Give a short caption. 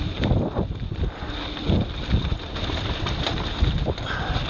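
Wind buffeting an action camera's microphone during a mountain bike descent at speed, a steady low rumble. Many small knocks and rattles come from the bike running over a rough dirt trail.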